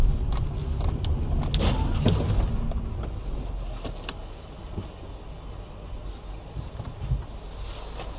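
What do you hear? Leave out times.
Car engine and road noise, a steady low rumble.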